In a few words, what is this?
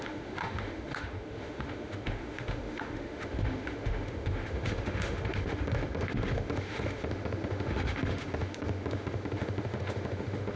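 slime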